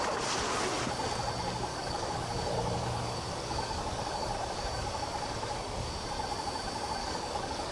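Insects chirring faintly and steadily. Brief rustles come just after the start and again near the end.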